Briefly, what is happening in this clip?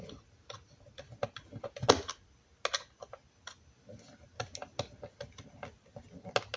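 Small screwdriver clicking and scraping on screw heads as screws are tightened into a plastic S gauge model locomotive body, with scattered light knocks from handling the model.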